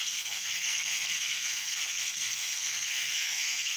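Steam hissing steadily from the red weighted pressure valve of an aluminium stovetop pressure cooker that has come up to pressure.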